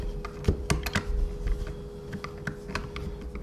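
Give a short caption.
Ball-end Allen key turning socket-head bolts at a slight angle to fasten a 775 DC motor into a 3D-printed plastic gearbox body: a run of small, irregular metal-on-plastic clicks and ticks.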